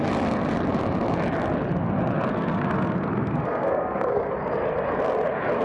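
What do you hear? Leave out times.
F-15 fighter jet engines running at high power during a takeoff: a loud, broad rushing roar.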